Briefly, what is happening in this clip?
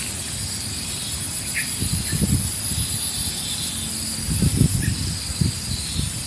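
Insects droning steadily, a continuous high-pitched buzz.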